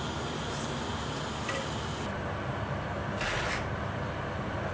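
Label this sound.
knife chopping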